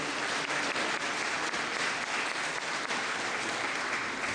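Audience applauding steadily in a church: a dense, even patter of many hands clapping.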